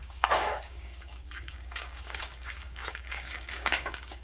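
Thin paper wrapper from a toy mini figure being crumpled and pulled apart by hand: a run of short, irregular rustles and crackles, with a louder crackle about half a second in.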